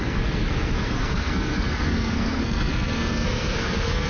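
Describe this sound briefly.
Steady low rumbling noise of wind and movement on a moving camera's microphone.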